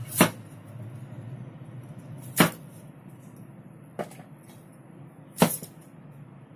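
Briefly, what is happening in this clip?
Chinese cleaver chopping cauliflower florets off the stalk against a chopping board.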